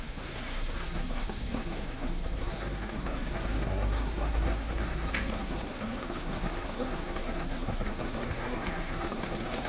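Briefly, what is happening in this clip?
Pot of liquid boiling on the stove: faint, steady bubbling with small crackles.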